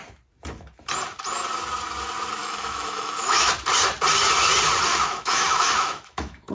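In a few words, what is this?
cordless drill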